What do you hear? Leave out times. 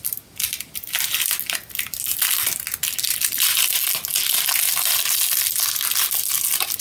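Washi tape packaging crinkling and tearing as it is worked open by hand.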